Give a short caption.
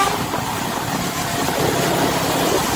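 Heavy diesel engine running on the road, its pitch shifting as the throttle changes.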